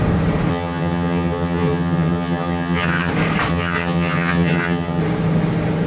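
Nao humanoid robot turning in place: a run of short servo-motor whirrs and foot shuffles between about two and a half and four and a half seconds in, over a steady low hum.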